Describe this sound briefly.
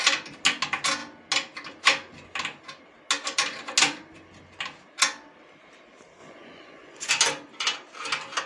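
Irregular metallic clicks and knocks as a nut and bolt and steel brackets under an industrial sewing machine table are handled and fitted.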